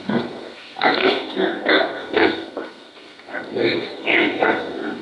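Pigs grunting in a pen, a series of short irregular calls that come in clusters about a second in, around two seconds and again around four seconds.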